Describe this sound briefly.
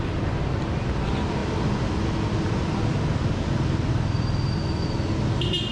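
Street ambience: a steady low rumble of traffic.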